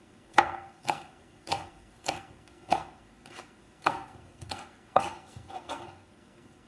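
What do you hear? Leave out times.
Kitchen knife chopping fresh dill on a wooden cutting board.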